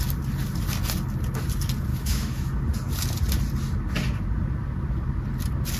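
Grass and dry leaves rustling and crackling in irregular short bursts as a cat rolls and kicks at a toy mouse, over a steady low rumble.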